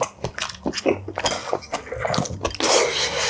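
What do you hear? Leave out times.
Close, loud slurping of soup from a wooden bowl.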